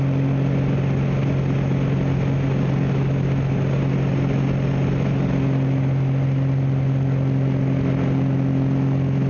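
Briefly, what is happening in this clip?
Aerobatic biplane's piston engine and propeller running at high power in flight, heard from inside the open cockpit with wind rushing past.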